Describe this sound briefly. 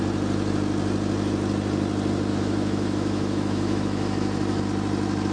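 Truck engine running steadily as it drives, heard from on board, its pitch shifting a few times as the truck changes speed.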